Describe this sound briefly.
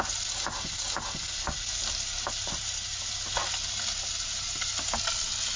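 Red pigfish fillets searing in hot coconut oil, a steady sizzle.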